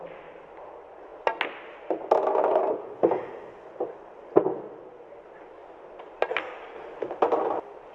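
Pool balls clicking: the cue striking the cue ball and balls knocking together, several sharp clicks spread out, with a couple of short rattles between them.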